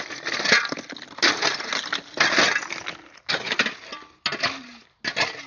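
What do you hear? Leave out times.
Ice being chopped and shovelled out of a hole with a long-handled shovel.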